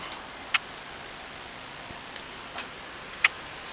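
A few isolated sharp clicks over a steady background hiss: one about a second in and two more near the end.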